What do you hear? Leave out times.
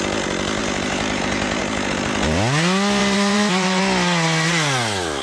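Chainsaw revving.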